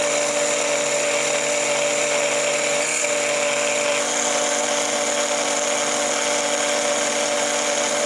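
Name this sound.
milling machine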